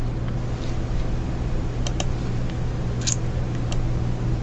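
A handful of short, sharp computer mouse clicks, scattered through the second half, over a low steady hum.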